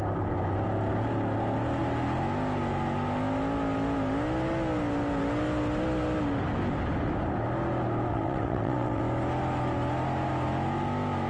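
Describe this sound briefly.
Sprint car's V8 engine at racing speed, heard from on board.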